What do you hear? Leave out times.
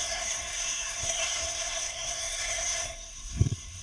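Small angle grinder cutting a ceramic tile, a steady high whine.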